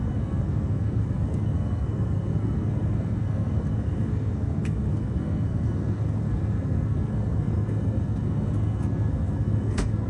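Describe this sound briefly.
Steady cabin drone of an Embraer E170 regional jet in flight: a low rumble of its two turbofan engines and airflow heard from inside the cabin, with faint steady tones over it and a few brief clicks.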